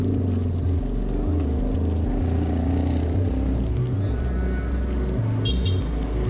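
Wind buffeting the microphone of a camera on a moving bicycle, a loud, steady low rumble, with a short high-pitched sound near the end.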